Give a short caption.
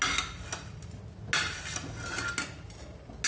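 Metal spatula clinking and scraping against a flat iron griddle (tawa) as toasted sandwiches are lifted off.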